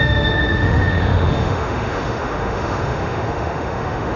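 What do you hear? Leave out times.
A train running past, its low rumble slowly fading, with high wheel squeal.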